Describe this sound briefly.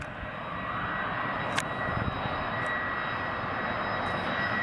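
Four-engined Boeing 747 on final approach passing low overhead: a steady high engine whine over a jet rumble grows louder and louder.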